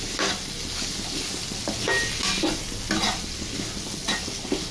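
Slotted spoon stirring diced vegetables frying in oil in a non-stick kadhai: a soft sizzle under scattered clicks and scrapes as the spoon hits the pan. The vegetables are being sautéed with turmeric and salt.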